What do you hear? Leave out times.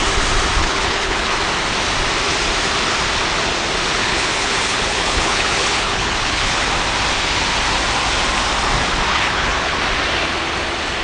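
Four-engine Boeing 747 freighter's jet engines at takeoff power, a steady roar as it rolls away down the wet runway through its own spray.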